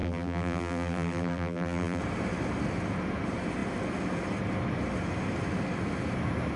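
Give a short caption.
Metal lathe running and turning a metal workpiece as the tool bit cuts along it, throwing off chips: a steady mechanical drone at an even level, with faint steady tones.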